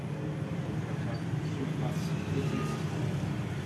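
Steady low motor rumble, with faint murmured voices in the background.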